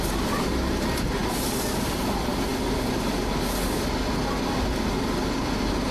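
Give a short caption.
Steady low rumble of a car idling, heard from inside the cabin.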